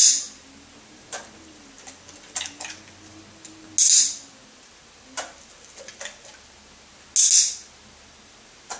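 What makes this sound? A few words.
clicker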